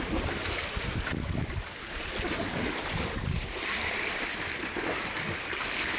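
Wind buffeting the microphone in uneven gusts, over the steady wash of the sea.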